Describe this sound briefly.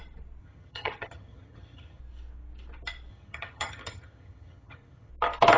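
Steel wrench clinking and tapping against the bench grinder's arbor nut and shaft as the nut is worked loose to take off the grinding stone.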